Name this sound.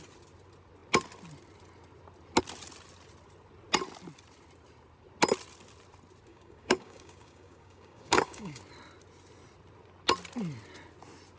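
pickaxe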